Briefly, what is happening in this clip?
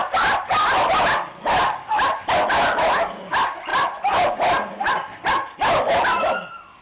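Many kennelled dogs barking at once in a loud, dense chorus of overlapping barks.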